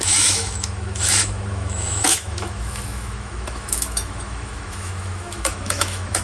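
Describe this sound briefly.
Cordless electric screwdriver running in short whirring bursts as it backs out the steel muffler screws of a two-stroke brush cutter.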